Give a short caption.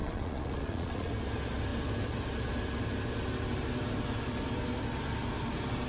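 Mercruiser 5.7-litre small-block V8 marine engine running steadily, its newly fitted circulating water pump being run and checked for leaks.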